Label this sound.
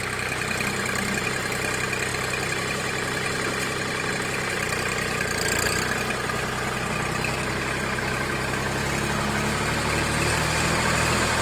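tractor engine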